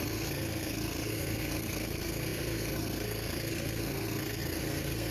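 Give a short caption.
Motorized outrigger boat (bangka) engine running steadily under way, loud and close, with a low pulsing beat.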